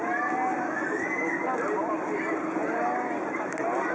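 Voices of people chatting in the background over a steady low hum, with a single sharp click near the end.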